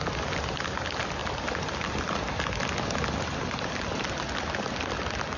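Rain falling: a steady hiss with many scattered drops ticking close by.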